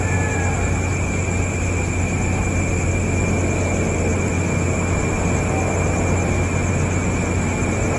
Soundscapes > Other
250729 2928 PH Early morning in a calm filipino suburban area
Early morning atmosphere in a calm Filipino suburban area, with fog horn. I made this recording at about 4:00AM, from the terrace of a house located at Santa Monica Heights, which is a costal residential area near Calapan city (oriental Mindoro, Philippines). One can hear the atmosphere of this place early morning, with crickets and other insects chirping, as well as very distant roosters,, fishermen’s motorboats, machineries, cows mowing, dog barking, and more. At #12:10, one can hear clearly the fog horn of a ship leaving the harbour of the city. Recorded in July 2025 with an Olympus LS-P4 and a Rode Stereo videomic X (SVMX). Fade in/out applied in Audacity.
motorboat, rooster, early-morning, soundscape, calm, roosters, dog, breeze, dogs